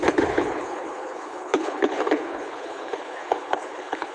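Aerial fireworks bursting: a quick cluster of bangs and crackles in the first second, then single sharp reports scattered through the rest.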